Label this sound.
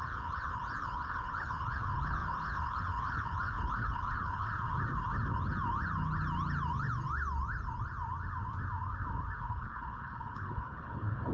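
siren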